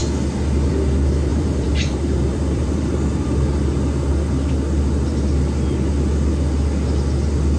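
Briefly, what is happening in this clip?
Steady low rumble, with a few short high chirps from barn swallows.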